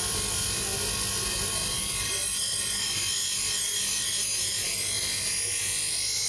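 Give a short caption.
Bench buffer's spinning buffing wheel with a kukri machete blade pressed against it: a loud, steady, high friction hiss over the motor's whine as the edge is buffed during sharpening.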